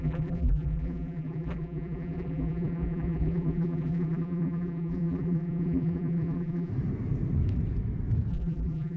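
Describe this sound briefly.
Car cabin road noise while driving: a steady low rumble of engine and tyres heard from inside the car.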